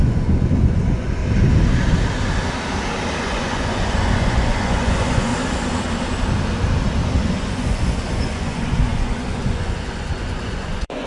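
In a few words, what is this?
train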